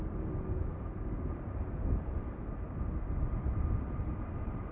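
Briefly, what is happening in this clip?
Boeing 747 freighter's four jet engines running as it taxis at low power: a steady low rumble with a thin, even whine on top.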